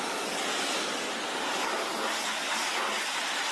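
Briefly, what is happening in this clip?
High-pressure water jet from a pressure-washer lance spraying onto a stone statue.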